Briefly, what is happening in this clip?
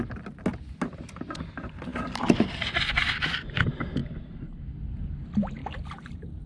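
Knocks and clatter on a fishing kayak as a small live mackerel bait is handled and cast.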